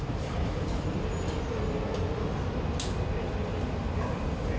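Kawasaki light rail car running on its track, heard from inside the car: a steady low rumble with a faint steady hum and a single click about two and a half seconds in.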